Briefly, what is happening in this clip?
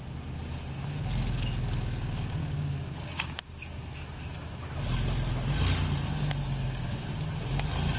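Solid-axle-swapped Chevy S10's engine working under load as it crawls through deep mud.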